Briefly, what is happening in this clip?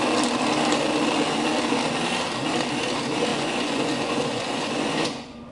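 Handheld immersion blender running steadily in a stainless-steel pot of thick cheddar cheese soup, the motor whirring as the blade churns and smooths the soup.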